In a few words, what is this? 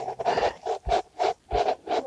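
scratching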